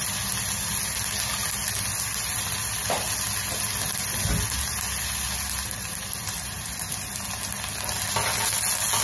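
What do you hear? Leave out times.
Sliced onions and green chilli sizzling in hot oil in a pan while being stirred with a silicone spatula, with a few faint knocks.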